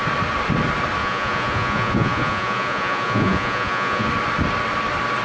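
Metal engine lathe running with a steady gear whine, its carriage traveling under power feed with the half-nut engaged on the lead screw while chasing a 14 TPI thread. Soft low knocks come about every second and a quarter.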